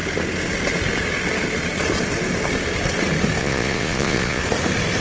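A squad marching in boots on a hard outdoor court: faint, irregular footfalls over a steady low background rumble.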